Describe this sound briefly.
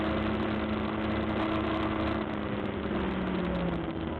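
Onboard sound of a Locost race car's 1300cc engine at full racing load.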